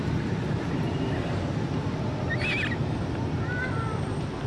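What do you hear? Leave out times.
Infant macaque crying in three short, high, wavering squeals.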